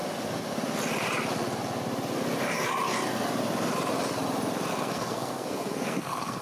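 A motor vehicle's engine passing by, swelling to its loudest about two and a half seconds in and then slowly fading.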